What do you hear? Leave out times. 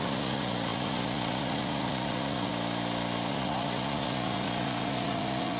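Boosted Ram 1500 pickup's V8 engine starting and settling straight into a steady idle.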